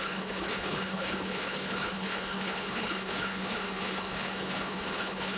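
Barcode printing press running steadily: an even motor hum with a faint, regular clatter from the paper-feed mechanism.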